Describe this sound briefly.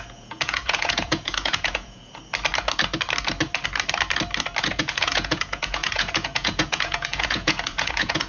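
Continuous fast typing on a bolt-modded 1992 IBM Model M Space Saving Keyboard: a dense stream of buckling-spring key clicks, broken by a few brief pauses.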